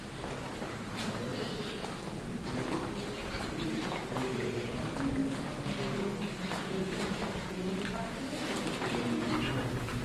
vaison la romaine, roman church, cloister
Walking on the cloister of the historic church. The sound of footsteps and visitors talking.
international village scapes - topographic field recordings and social ambiences